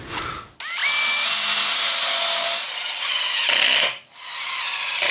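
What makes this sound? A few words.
drill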